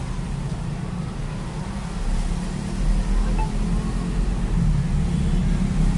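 A motor vehicle engine running close by, a steady low rumble that grows louder about two and a half seconds in.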